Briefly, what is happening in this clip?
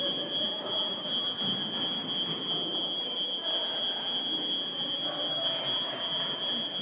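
Low murmur of an audience in a large, echoing church, with a steady high-pitched tone held throughout.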